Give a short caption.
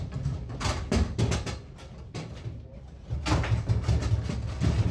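Table football being played: the ball cracks against the figures and the table walls, and the rods knock, in irregular sharp hits and quick clusters of hits.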